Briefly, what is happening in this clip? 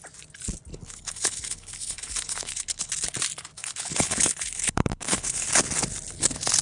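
Bubble wrap and plastic packaging crinkled and crackled by hand as it is unwrapped.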